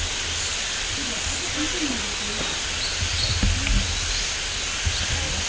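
Outdoor background: a steady high hiss and a low rumble like wind on the microphone, with faint distant voices a couple of times.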